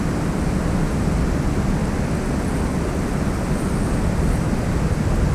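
Steady low rumbling noise of wind buffeting the microphone, over the rush of flowing canal water.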